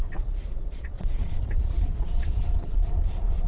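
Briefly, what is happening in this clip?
Inside a Tesla Model 3 rolling slowly on winter tyres over a snowy road: a steady low tyre and road rumble, with short scraping sounds from the brakes now and then, caused by a light film of rust on the brake discs after the car has stood in the frost. Faint light clicks come at a regular pace.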